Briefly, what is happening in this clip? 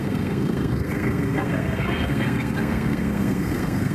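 Motorcycle and small pickup-truck engines running in a steady stream close by on a gravel road, their pitch wavering up and down as riders throttle.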